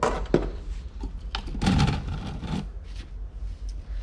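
Salvaged hardware being handled and moved about: rubbing and scraping with a few light knocks, the loudest stretch about one and a half seconds in.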